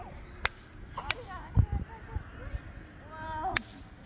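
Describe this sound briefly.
Electric mosquito racket zapping insects: sharp electric snaps, about seven of them at irregular intervals.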